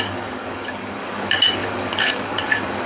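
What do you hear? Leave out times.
Steel spoon clinking against a ceramic plate as powdered spices are scraped off it.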